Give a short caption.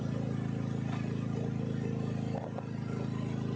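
Engine on a fishing boat running steadily at constant speed: a loud, even, low drone, with a few faint knocks over it.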